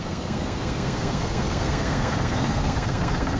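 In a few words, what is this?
rushing noise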